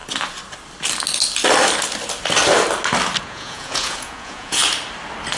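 Footsteps crunching over rubble and broken plaster, irregular steps with the loudest, densest crunching about one and a half seconds in and a few separate steps near the end.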